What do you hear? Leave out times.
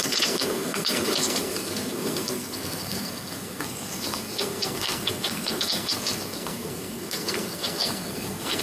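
Tibetan mastiff puppies suckling at their mother.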